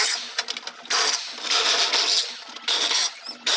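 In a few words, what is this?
electric drill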